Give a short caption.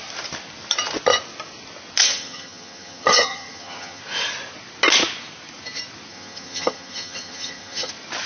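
Camp cookware and gear being handled at a campfire.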